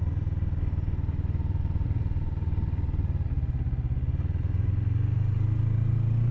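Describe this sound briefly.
Kawasaki Ninja 250's parallel-twin engine heard from the rider's seat while riding.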